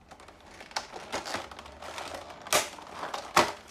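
Thin clear plastic blister packaging tray being handled and flexed, crinkling and crackling irregularly, with two sharp loud cracks in the second half.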